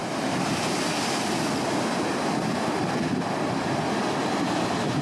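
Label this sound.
ocean surf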